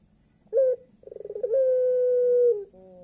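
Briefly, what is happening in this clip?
Puter pelung (Barbary dove) giving its 'laughing' call over and over. Each phrase is a short sharp note.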